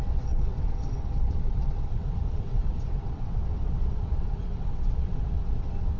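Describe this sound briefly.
Steady road and engine rumble inside a car's cabin at highway speed, heavy in the bass, with a faint steady hum over it.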